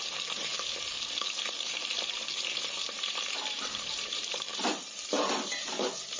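Sliced onions sizzling in hot mustard oil in a metal pot. About four and a half seconds in, a spatula starts stirring them, scraping against the pot.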